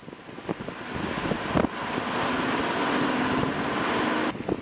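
Strong tornado-driven wind buffeting the microphone in loud gusts, with a steadier, louder rushing hiss and faint hum through the middle couple of seconds as a car passes close by on the highway.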